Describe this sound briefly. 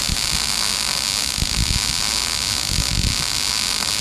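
MIG welding arc from a YesWelder Firstess MP200 laying a continuous bead on 1/8-inch mild steel.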